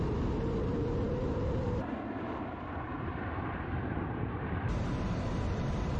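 Su-35 fighter's twin jet engines running at high power: a dense, steady noise with a whine that rises slightly during the takeoff roll. The sound changes abruptly about one and a half seconds in and again about four and a half seconds in, as the shots change.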